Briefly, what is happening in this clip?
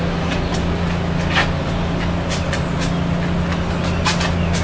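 Scattered light clicks and taps from two dogs, an English bulldog and a Greater Swiss Mountain dog, moving on and around a metal-framed lounge chair, over a steady low hum.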